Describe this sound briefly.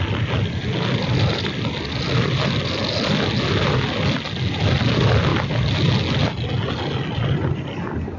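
Wind rushing over the microphone of a moving motorcycle, with the motorcycle's engine and road noise running underneath.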